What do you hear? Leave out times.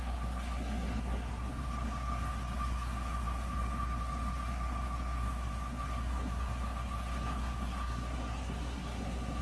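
Tractor-powered wheat thresher running steadily: the tractor's diesel engine drones evenly under load while the thresher turns.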